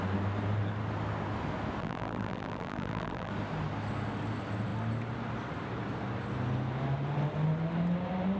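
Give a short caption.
Porsche 911 GT3 RS flat-six running at low revs as it drives slowly by. After a sudden cut, a Ferrari 458's V8 runs at low revs.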